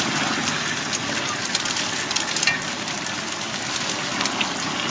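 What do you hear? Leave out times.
Food sizzling steadily on a hot street-food griddle, with a few sharp clicks and taps against the cooking surface.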